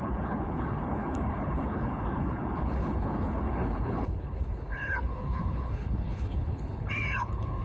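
A steady rushing noise for the first four seconds, then a cat meowing twice, about five and seven seconds in. Each meow falls in pitch and then holds a long level note.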